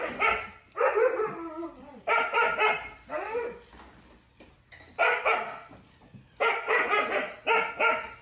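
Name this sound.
dog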